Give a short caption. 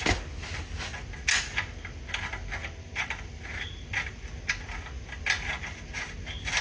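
Scattered metallic clicks and clinks of tools and parts against a motorcycle frame during fitting of the swingarm pivot.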